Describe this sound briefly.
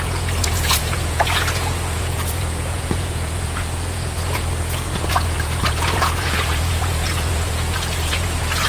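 Water trickling and splashing.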